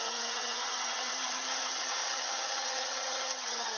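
Palm router motor spinning a grinding wheel as a toolpost grinder: it runs at speed with a steady whine over an airy hiss, then is switched off about three and a half seconds in and winds down in falling pitch. The wheel is running out of balance on its arbor.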